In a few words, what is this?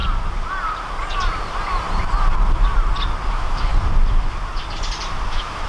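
bird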